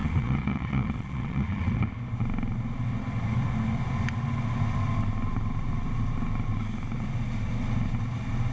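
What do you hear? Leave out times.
Subaru engine working hard on a circuit lap, heard from inside the cabin, with a steady low drone mixed with road and wind noise.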